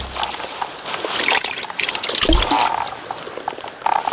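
Handling noise from an angler moving among dry grass and gear: scattered rustling and light clicks, with one dull thump about halfway through.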